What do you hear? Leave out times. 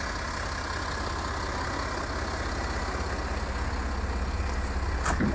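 Outdoor road ambience: a car passes on the nearby road.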